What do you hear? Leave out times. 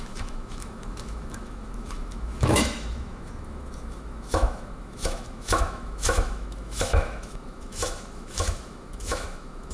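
Red cabbage leaves being pulled off the head with scattered crisp crackles.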